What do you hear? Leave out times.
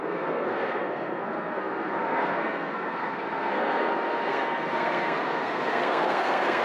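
Airliner passing close by.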